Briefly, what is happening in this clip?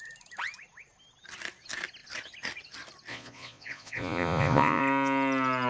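Birds chirping and tweeting with many short calls.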